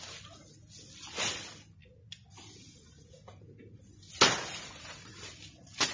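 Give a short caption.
Dry, dead banana leaves being pulled and torn off a banana plant by hand: a series of rustling tears, about five sharper ones spread through, with lighter rustling between.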